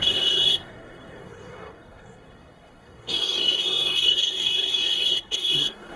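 A vehicle horn honks three times in traffic: a short toot, a long honk of about two seconds, then a quick toot. Motorcycle riding noise runs underneath as the bike slows down.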